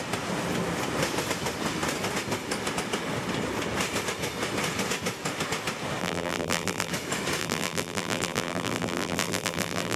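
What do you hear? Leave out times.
Amtrak passenger cars passing close at speed: a loud rumble with rapid clickety-clack of wheels over the rail joints.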